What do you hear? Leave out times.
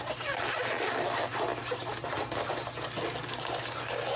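A custom printed chip bag crinkling and rustling as it is squeezed and pinched by hand, in irregular short crackles.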